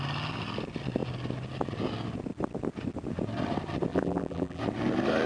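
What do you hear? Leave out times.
Rock-crawling buggy's engine revving under load as it climbs a loose dirt slope.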